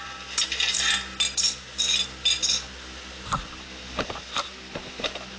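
Steel hand wrenches clinking and clicking on the nut of a rear suspension control arm's cam bolt as it is tightened, with a short metallic ring at the start and a few sharper knocks in the second half.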